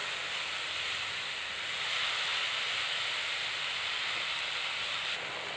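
Mushrooms, green peas and chili powder sizzling as they fry in oil and ghee in a kadai: a steady hiss that shifts slightly in tone near the end.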